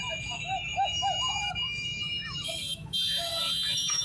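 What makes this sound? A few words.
siren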